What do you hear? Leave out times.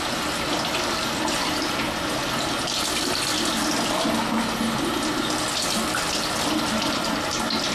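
Bathroom sink faucet running in a steady stream, the water pouring into the basin and splashing off cupped hands. The hiss brightens and dulls over time.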